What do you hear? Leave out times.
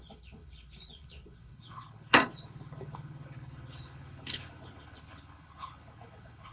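Metal spatula scraping and scooping fried rice in an aluminium wok.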